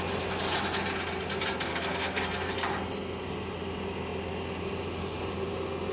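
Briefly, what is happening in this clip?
Bobcat compact track loader's diesel engine running steadily while it handles a large log.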